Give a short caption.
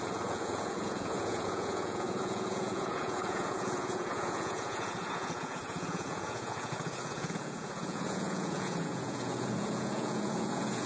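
Small 7 hp Predator single-cylinder four-stroke engines running steadily at riding speed on a minibike and stand-up scooter, under a constant rush of wind.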